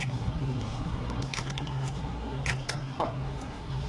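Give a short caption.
Bakery kitchen work.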